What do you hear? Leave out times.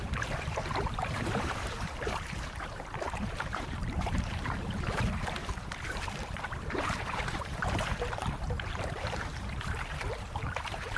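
Kayak paddles dipping and splashing in river water in irregular strokes, with wind noise on the microphone.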